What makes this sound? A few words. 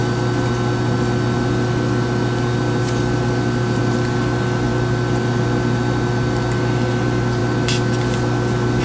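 electrical hum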